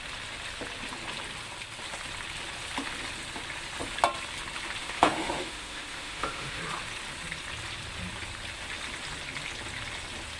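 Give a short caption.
Chicken pieces deep-frying in hot oil in a metal wok, a steady sizzling hiss. A few sharp clicks stand out during the first two-thirds, as a metal spatula turns the pieces in the wok.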